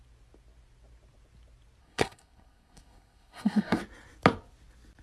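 Sharp plastic knocks and clacks from a plastic cup stuck on a cat's head as the cat bumps about: one knock about two seconds in, a quick cluster about a second later, and one more loud clack half a second after that.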